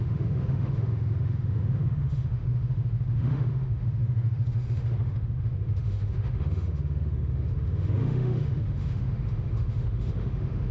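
Polaris RZR side-by-side running steadily under way.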